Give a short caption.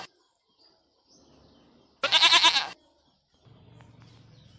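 Farm animal bleating.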